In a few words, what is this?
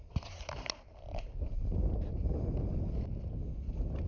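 wind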